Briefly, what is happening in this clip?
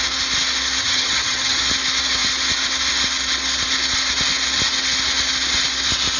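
Wet abrasive blasting nozzle spraying a water-and-grit stream onto a concrete floor, giving a loud, steady hiss with a steady hum underneath.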